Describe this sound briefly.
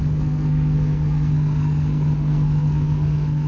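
Inside the cabin of a big-turbo Toyota Supra cruising at a steady speed: a steady engine drone that holds one pitch, over low road rumble.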